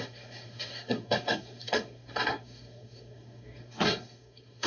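Clicks and knocks of plastic parts and fittings being handled inside a dialysis machine as the old heat exchanger is worked loose. There are a few light knocks in the first two and a half seconds and one sharp, loud knock about four seconds in, over a low steady hum.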